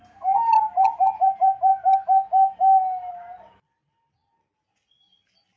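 Perkutut (zebra dove) of the Bangkok contest strain singing one loud coo phrase about half a second in: an opening note, a quick run of about eight short repeated notes, and a longer closing note, lasting about three seconds.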